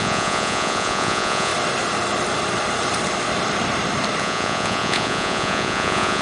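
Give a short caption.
Steady harbour ambience: a wash of wind and water noise with a faint, steady low hum running underneath.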